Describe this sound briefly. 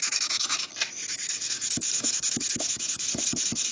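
Sandpaper folded over a rubber block, rubbed in quick, short back-and-forth strokes against the steel of a Swedish frameback straight razor blade, up into the corner by the spine to clean off grime.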